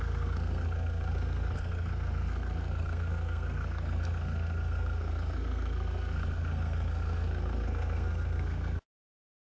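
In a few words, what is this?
engine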